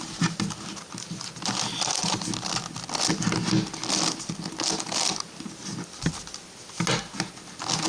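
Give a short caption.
MF8 Gigaminx plastic puzzle being turned fast by hand: rapid, irregular clicking and clacking of its face layers, in bursts with brief pauses, over a faint steady hum.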